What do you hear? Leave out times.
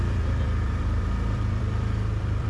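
ATV engine running under way at low trail speed, its note rising and falling a few times with the throttle.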